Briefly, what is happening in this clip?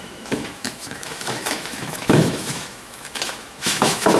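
A sneaker and its cardboard shoebox being handled: a series of knocks, scrapes and rustles.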